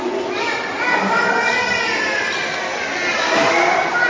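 Several people's voices, including high-pitched children's voices.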